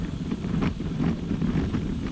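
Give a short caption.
Wind buffeting the microphone of a camera riding on a moving bicycle, a steady low rumble, with frequent small knocks and rattles from the bike going over the road.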